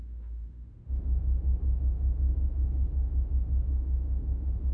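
A low, steady car-interior rumble with a faint hum above it, as heard inside the cabin of a car with its engine running. It cuts in suddenly about a second in, after a quiet room with a few faint clicks.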